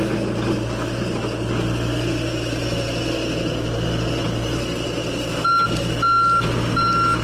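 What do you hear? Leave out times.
John Deere 60G compact excavator's diesel engine running steadily while it digs, with a few knocks of the bucket in the dirt.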